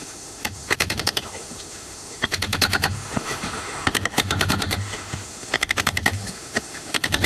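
Quick hammer taps on a Japanese chisel chopping a mortise in a Keyaki (Japanese zelkova) table leg. The taps come in short runs of several strikes each, with brief pauses between runs.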